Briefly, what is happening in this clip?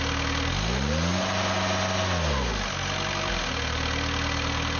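Cat 242B skid-steer's diesel engine.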